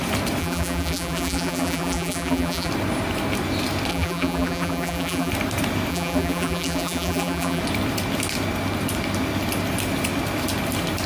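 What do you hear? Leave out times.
Scottish Fold cat licking paste from a squeeze-tube treat.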